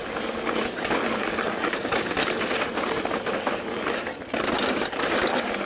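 Pivot Switchblade mountain bike rolling along a dirt singletrack trail: tyre noise over the ground with a steady stream of small irregular knocks and rattles, and one sharper clack about five seconds in.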